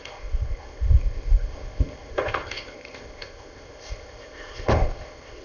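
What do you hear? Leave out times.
Small objects and packaging being handled on a table.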